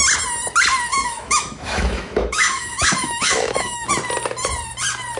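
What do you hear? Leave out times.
Squeaky plush unicorn toy squeaked over and over as a Great Dane chomps on it, in quick runs of two to four squeaks.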